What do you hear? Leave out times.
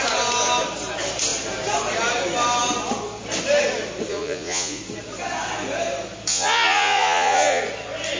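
Men's voices talking and calling out over the crowd, with a few sharp smacks of a sepak takraw ball being kicked.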